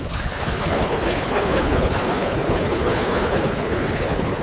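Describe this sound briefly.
Sea surf breaking on a sandy beach, the wash swelling and fading as successive waves come in, with wind buffeting the microphone.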